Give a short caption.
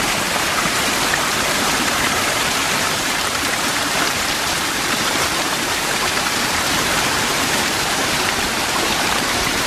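Many fountain spouts jetting water into a long stone channel and cascading down a mossy wall: a steady rush and splash of falling water.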